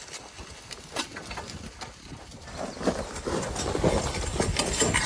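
Duc hand plow's point scraping and crunching through dry, cloddy garden soil as it is pushed along a row, with irregular knocks of clods and steps. The sound grows louder and busier about two and a half seconds in.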